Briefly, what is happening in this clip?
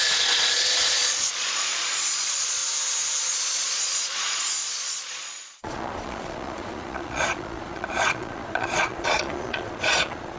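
Workshop tool sounds in several cuts.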